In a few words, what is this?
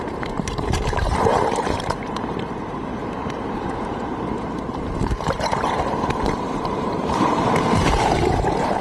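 ocean waves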